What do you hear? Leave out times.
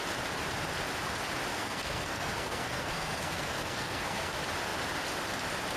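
Heavy rain pelting a corrugated sheet roof, a dense steady hiss of drops.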